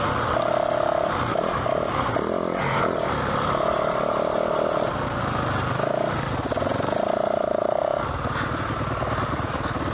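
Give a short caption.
Yamaha WR450F's single-cylinder four-stroke engine running while the bike is ridden.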